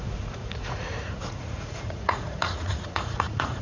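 Chalk writing on a blackboard: after about two quiet seconds, a run of sharp chalk taps and strokes as letters are written.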